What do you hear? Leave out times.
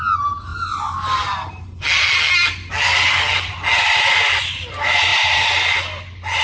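Sulphur-crested cockatoos calling.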